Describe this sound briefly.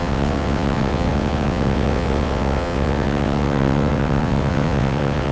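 A steady, low mechanical hum from an engine or machine running at constant speed, with no change in pitch or level.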